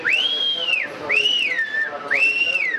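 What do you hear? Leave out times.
A man whistling very loudly with two fingers in his mouth.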